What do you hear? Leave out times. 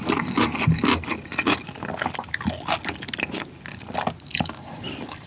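Close-miked eating: black-bean jjapagetti noodles slurped in and chewed with wet smacks and clicks.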